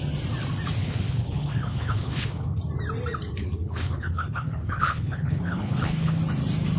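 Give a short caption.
Chickens clucking on and off.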